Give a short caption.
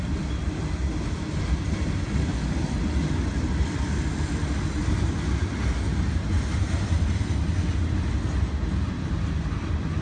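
CSX freight train's cars rolling past at close range, wheels rumbling on the rails.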